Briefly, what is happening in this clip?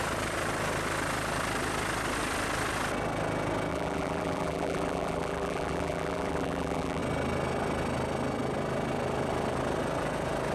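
Helicopter running steadily, heard from aboard: a constant drone with several steady tones.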